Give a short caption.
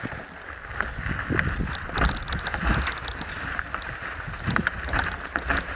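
Mountain bike rattling and clattering over a rough, rocky trail.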